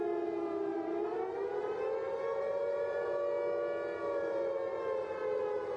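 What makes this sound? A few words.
siren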